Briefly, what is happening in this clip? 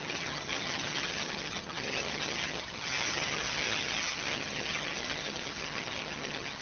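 Steady wind rush buffeting the microphone of a motorcycle riding along at road speed, with the road and bike noise blended into it.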